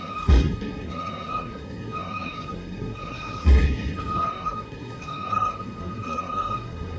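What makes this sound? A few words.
reversing alarm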